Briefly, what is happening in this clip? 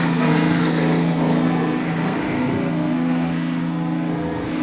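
Lifted Ram heavy-duty pickup's engine held at high revs through a burnout, the rear tires spinning and smoking on the pavement.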